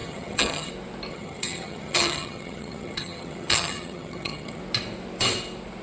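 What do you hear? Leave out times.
Hammer blows on metal.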